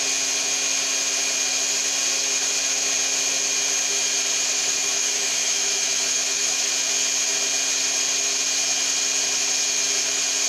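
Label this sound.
rotary tool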